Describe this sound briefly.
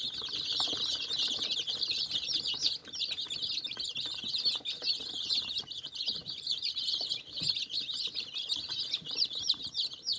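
A brood of baby chicks peeping continuously, many high-pitched cheeps overlapping into a dense chorus.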